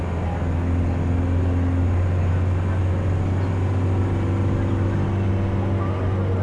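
Steady low drone of a moving bus's engine and road noise, heard from inside the passenger cabin.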